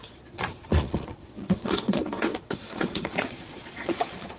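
Irregular light clicks and knocks of small objects being handled and set down on a craft table, about a dozen in all.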